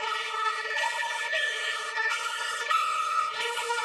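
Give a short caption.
Fire engine two-tone sirens sounding, alternating steadily between a high and a low note.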